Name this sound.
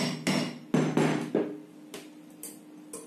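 hammer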